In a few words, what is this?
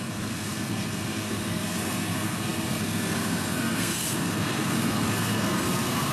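diesel locomotive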